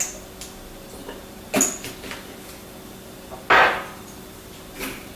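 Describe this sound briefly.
Small glass dropper bottles being handled on a stone countertop: caps twisted off and on, and bottles picked up and set down. The result is an irregular string of sharp clicks and knocks.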